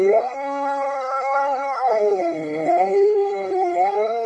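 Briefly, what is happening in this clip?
A large husky-type dog howling in one long unbroken howl, its pitch rising and falling in slow swoops several times.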